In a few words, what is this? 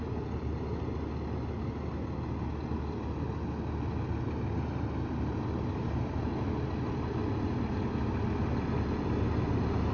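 fire truck engine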